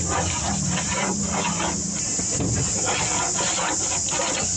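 A steel ladle stirring a pot of rajma curry, with irregular scrapes and clinks against the steel pot and one louder low thump about two and a half seconds in. A steady high-pitched whine sits behind it.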